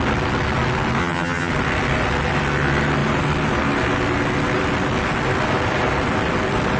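Suzuki motorcycle engine running steadily at road speed, with heavy wind rush over the phone's microphone.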